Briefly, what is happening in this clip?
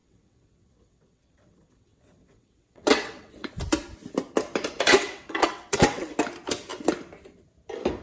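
Clattering and clicking from a hard tiger-shaped container being handled.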